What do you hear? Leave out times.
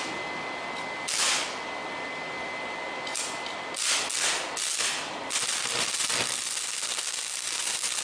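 Stick welding with a 6013 rod on 3/16-inch plate, powered by a cheap 115 V flux-core welder's AC output. A few short crackling bursts as the arc is struck and breaks off.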